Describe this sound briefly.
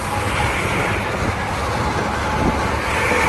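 Steady engine and road noise of a sightseeing tour bus in city traffic, heard from on board.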